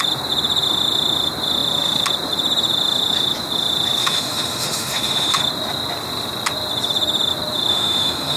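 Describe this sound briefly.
Crickets chirping in a steady high-pitched trill broken by brief gaps, with a scattering of faint sharp clicks.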